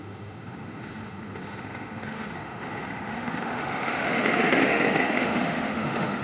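Tiny wheels of a shoe-sized micro bike rolling on asphalt, a rushing tyre noise that grows louder as the bike approaches, is loudest about four and a half seconds in as it passes close, then fades.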